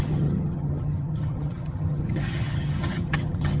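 A steady low mechanical hum that holds one pitch, with faint rustles and light clicks of compost being scooped and handled.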